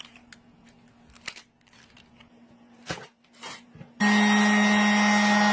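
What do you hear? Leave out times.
Scattered taps and scrapes of a putty knife working at a mold edge.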